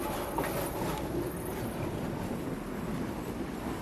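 Articulated electric tram rolling past close by and moving off, its steel wheels rumbling on the rails with a few clicks about half a second in.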